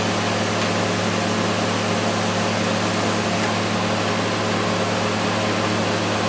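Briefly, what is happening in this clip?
TIG welding arc from a Miller Dynasty 200 running finishing beads at lower amperage along the edges of a repair weld on a steel front axle knuckle.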